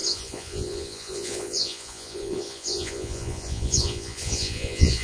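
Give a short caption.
Birds calling.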